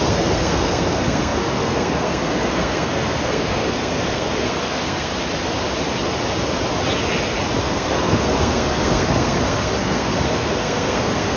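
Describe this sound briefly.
Ocean surf breaking on a sandy beach.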